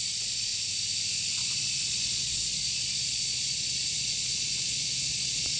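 Steady high-pitched outdoor background hiss with a faint low hum, unchanging throughout.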